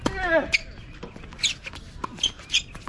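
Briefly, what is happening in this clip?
Tennis on an outdoor hard court: scattered sharp knocks of racket strikes, ball bounces and footsteps, with voices in the background.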